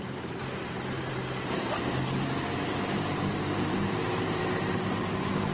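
Six-wheel dump truck's diesel engine running, revving up and getting louder about one and a half seconds in as the hydraulic hoist begins raising the loaded bed, then holding steady under load.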